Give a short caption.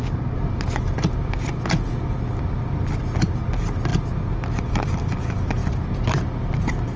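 Trading cards being handled and flipped through: scattered light clicks and scrapes of card stock, over a steady low hum.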